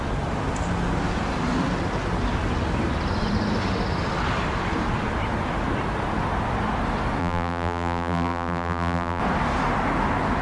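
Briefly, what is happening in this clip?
Outdoor parking-lot ambience: a steady wash of distant traffic.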